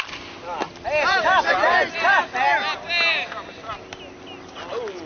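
A bat hitting a pitched baseball: one sharp crack. About a second later several people shout and yell excitedly for a couple of seconds.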